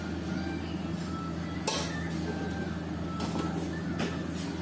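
Steady low hum of commercial kitchen machinery, with a few brief noises about two, three and a half and four seconds in.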